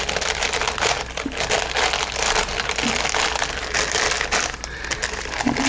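Small clear plastic bags of diamond painting drills crinkling and rustling in the hands, in dense, irregular crackles, as they are packed back into their pouch.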